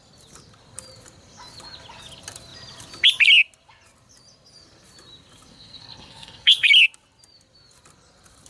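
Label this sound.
bulbul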